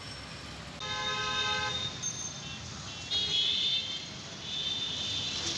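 Road traffic with vehicle horns honking. One horn sounds for about a second, starting about half a second in, and shriller horn toots follow near the middle and toward the end.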